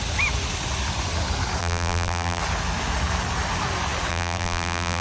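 Steady outdoor rushing noise with a low rumble underneath, and one short faint high chirp about half a second in.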